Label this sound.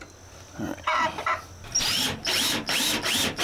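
cordless drill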